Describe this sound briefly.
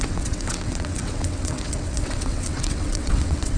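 Footsteps of a person and a leashed dog walking on a paved street.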